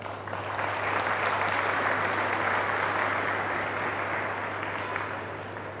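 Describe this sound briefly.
Audience applauding in a large hall.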